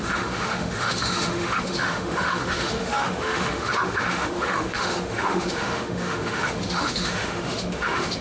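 Cow being milked by hand into a steel pail: quick, even squirts of milk hitting the pail, two or three a second.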